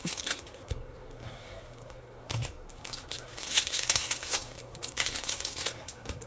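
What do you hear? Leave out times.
Foil hockey-card pack wrappers crinkling and tearing open as the cards are handled, making a run of small clicks and crackles.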